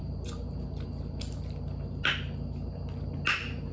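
Eating sounds from a person chewing crab meat: a few scattered sharp mouth smacks and clicks, the two loudest about two and three and a half seconds in.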